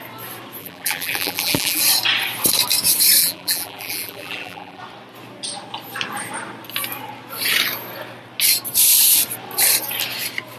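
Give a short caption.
Pencil scratching across paper in a series of short strokes as straight lines are drawn along a plastic ruler.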